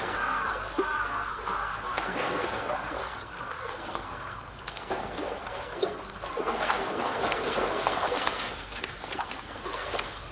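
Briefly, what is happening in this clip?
Polar bears swimming and splashing in a pool.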